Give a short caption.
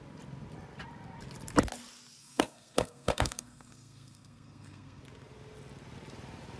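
Disposable plastic lighters cracking and snapping as a car tyre rolls over them.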